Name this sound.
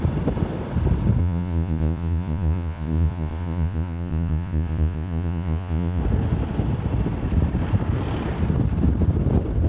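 wind noise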